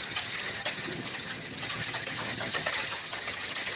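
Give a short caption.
Small hail and rain falling on a concrete driveway.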